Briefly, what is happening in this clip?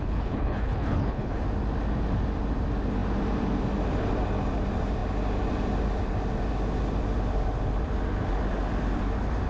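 Jeep Trailhawk SUV driving at steady speed on a cleared road: constant tyre and road noise with a low engine hum.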